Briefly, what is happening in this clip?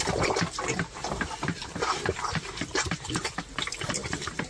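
Wild boar piglets eating from a person's hand: dense, irregular small clicks and smacks of chewing, with soft pig grunts.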